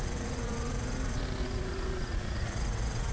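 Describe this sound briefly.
Electric motor and propeller of a small foam RC airplane buzzing in flight.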